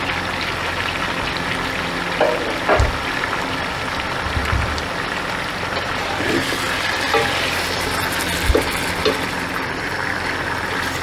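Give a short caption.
Raw pieces of country chicken sizzling in hot oil with fried onions, a steady frying hiss.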